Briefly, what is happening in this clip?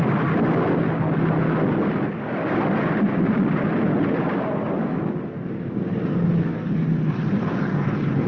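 Piston-engined propeller bombers (B-25 Mitchells, twin radial engines) droning steadily as they come in to land.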